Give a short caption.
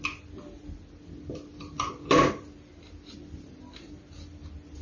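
Handling knocks from a small electric spice grinder: its plastic lid is lifted off and set down on a wooden table. There are a few sharp clacks.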